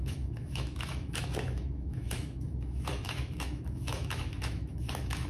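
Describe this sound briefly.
A deck of paper fortune-telling cards being shuffled by hand, a steady run of quick soft card clicks and flicks over a faint low hum.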